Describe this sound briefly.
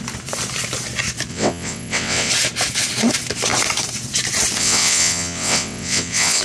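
Paper being handled: quiet rustling and crinkling with small ticks as a paper envelope is folded around a playing card and the journal's thick paper pages are shifted and turned.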